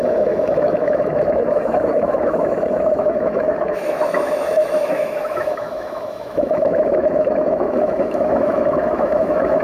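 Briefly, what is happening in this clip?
Underwater sound of scuba breathing through a regulator.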